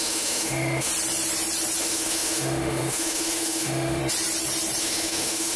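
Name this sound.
compressed air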